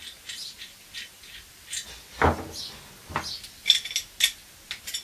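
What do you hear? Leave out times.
Light metallic clicks and clinks of a brake pipe flaring tool and hand tools being handled.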